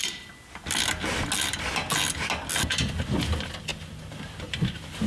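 Hand socket ratchet clicking in quick runs as the lower mounting bolt of a Jeep Cherokee's front shock absorber is backed out, with a few knocks of the tool against the mount.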